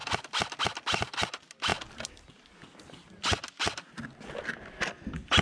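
Airsoft gunfire: quick strings of sharp clicks and cracks, with a short lull a little past the middle before the clicks start again.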